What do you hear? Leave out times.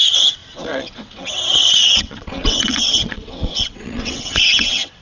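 Piglet squealing in about four loud, short bursts, with lower-pitched sounds between them.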